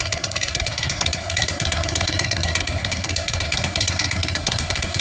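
A motor vehicle's engine idling, a steady low drone with a rapid, even pulse.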